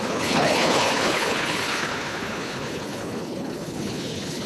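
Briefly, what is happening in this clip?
Ocean surf: waves washing in and breaking.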